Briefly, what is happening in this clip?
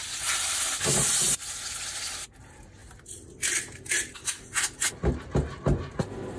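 A run of kitchen cooking sounds.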